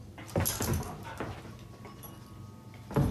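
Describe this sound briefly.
Two dogs play-fighting on a rug: about half a dozen short, sudden bursts of scuffling paws and jingling collar tags, spread irregularly over the stretch.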